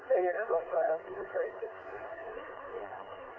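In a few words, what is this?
radio receiver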